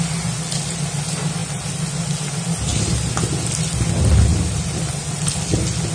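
Cabbage and besan pakoras frying in hot refined oil in a kadai: a steady crackling sizzle of bubbling oil with small pops. A low rumble swells about three and a half seconds in.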